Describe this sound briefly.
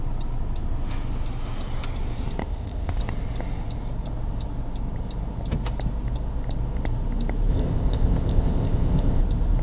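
Honda car's turn-signal indicator ticking at an even rapid pace inside the cabin, over the low hum of the car's engine.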